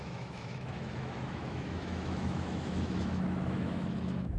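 Steady low engine drone with a layer of hiss, its sound changing abruptly near the end.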